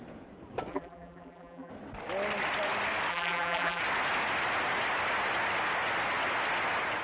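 Spectators at a grass-court tennis match applauding the end of the match: a steady, loud wash of clapping sets in suddenly about two and a half seconds in. Before it the background is quieter, with two sharp knocks.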